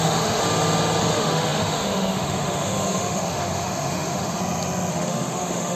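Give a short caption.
Diesel farm tractor engine running steadily under load, growing gradually fainter as the tractor moves away.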